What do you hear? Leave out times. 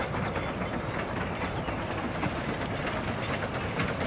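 Narrow-gauge steam train running, its chuffing and wheel clatter slowly growing louder as it approaches.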